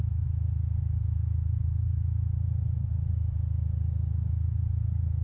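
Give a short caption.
Strong wind buffeting the microphone: a loud, steady low rumble, with a few brief knocks.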